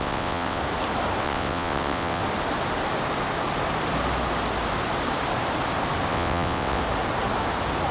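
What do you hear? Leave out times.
Heavy rain pouring steadily onto a flooded street, with cars driving through the standing water.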